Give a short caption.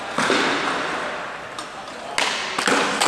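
Skateboard tricks on a smooth concrete floor in a large hall. About six sharp pops and landing slaps of the board ring out, each with an echoing tail, over background crowd chatter.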